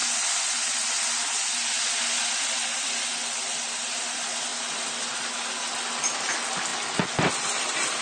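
Mustard oil with water and ginger paste sizzling and hissing steadily in a wok as it is stirred, slowly quietening. A few short knocks come about three-quarters of the way through.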